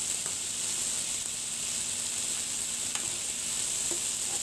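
Boiled black chickpeas (kala chana) sizzling steadily as they fry in hot oil in a metal kadai, with a steel spoon ticking faintly against the pan a couple of times.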